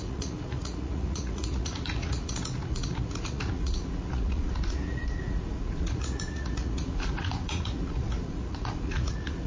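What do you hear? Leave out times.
Computer keyboard keys and mouse buttons clicking at an irregular pace, over a low steady hum.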